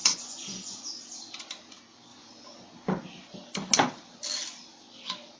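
A socket ratchet and metal tools clicking and clinking while the camshaft bearing cap bolts on a cylinder head are worked loose: scattered sharp clicks, loudest just after the start and again around three and a half seconds in.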